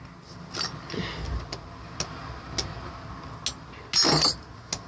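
Phantom Orion and L-Drago Beyblade tops knocking together as they spin against each other in a plastic stadium. Sharp clinks come about once a second, and a quick rattling flurry of hits about three and a half seconds in is the loudest.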